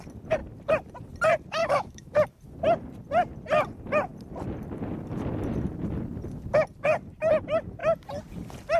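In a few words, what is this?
beagle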